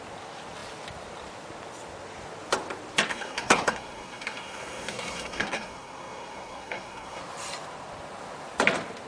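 Knocks and rattles from a sliding glass door frame as a baby grabs it and pulls himself up: a cluster of sharp knocks about three seconds in, another about nine seconds in, and a loud pair near the end.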